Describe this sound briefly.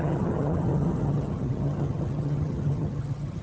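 Thunder rumbling over steady rain.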